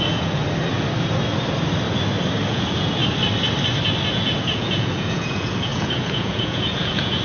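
Steady outdoor ambience: a constant low rumble with a faint band of high, rapidly pulsing chirps that comes and goes. No sound from the monkeys stands out.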